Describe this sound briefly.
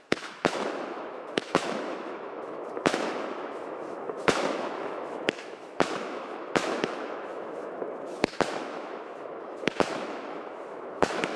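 Pyroco 'Lovec Duchů' firework cake firing a long run of shots.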